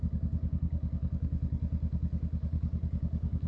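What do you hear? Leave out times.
Honda Rebel 500's parallel-twin engine running with a steady, even exhaust pulse while the bike rolls slowly.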